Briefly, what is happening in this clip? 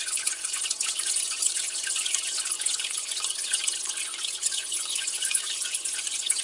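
Aquarium water circulating: a steady trickle and splash of water, flecked with many tiny drips.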